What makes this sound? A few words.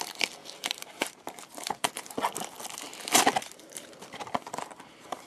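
packaging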